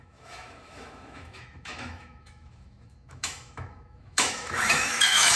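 Cordless circular saw cutting through a metal railing bar. A few quiet handling knocks and two sharp clicks come first, then about two thirds of the way in the saw starts and cuts with a loud, high-pitched screech that is still going at the end.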